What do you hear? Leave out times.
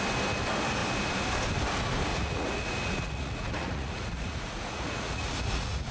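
Wind buffeting the microphone: a steady rumbling roar with no let-up, and a faint thin high whine through much of it.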